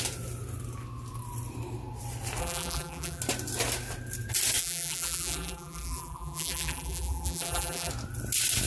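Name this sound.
aluminium foil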